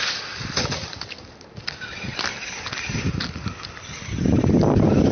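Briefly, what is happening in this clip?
Traxxas E-Revo brushless RC truck driving on wet, slushy pavement, its electric motor whining up and down in pitch with the throttle.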